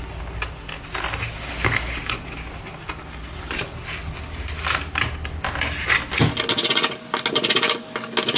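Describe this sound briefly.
Irregular light clicks and taps of hands, a plastic card and a pry tool against a Samsung Galaxy S7 edge as its glass back cover is separated and its internal plastic antenna panel is worked loose.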